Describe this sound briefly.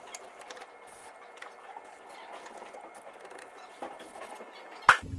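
Light scraping and rubbing on rusty suspension metal.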